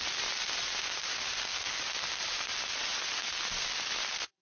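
Steady hiss with a few faint scattered clicks, cutting off suddenly near the end.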